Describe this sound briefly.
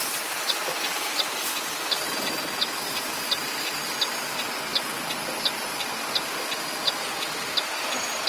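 Vehicle driving through city streets: steady engine and road noise, with a regular ticking throughout.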